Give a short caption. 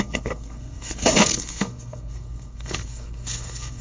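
A few sharp clinks and knocks.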